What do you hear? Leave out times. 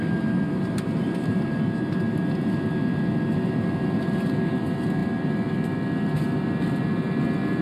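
Airbus A320-232 cabin during the takeoff run.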